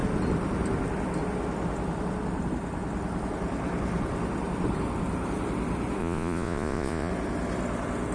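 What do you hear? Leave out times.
Road roller's diesel engine running steadily.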